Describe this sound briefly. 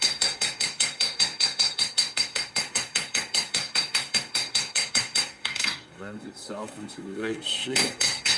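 Hand hammer forging a hot steel knife blade on an anvil.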